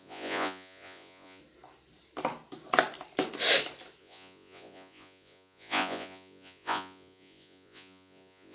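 Hand mixing sliced onions into gram-flour (besan) batter in a stainless steel bowl: scattered soft wet squishing and rustling with quiet gaps, the loudest stroke about three seconds in.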